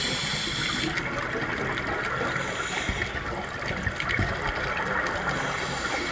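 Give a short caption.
A scuba diver breathing through a regulator underwater.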